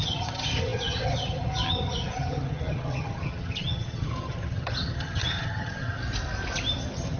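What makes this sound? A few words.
bird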